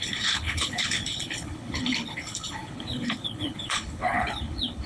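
Small birds chirping in short, high, downward-sliding notes that recur throughout, with a single sharp click about four seconds in.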